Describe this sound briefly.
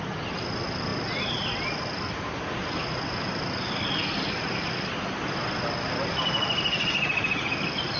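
Outdoor wildlife ambience of insects and birds calling.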